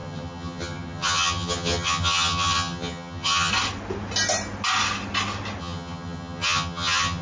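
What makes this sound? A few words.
kitchen utensils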